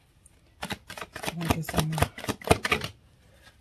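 Tarot cards being shuffled by hand: a quick run of sharp card clicks and slaps lasting about two seconds, starting about a second in.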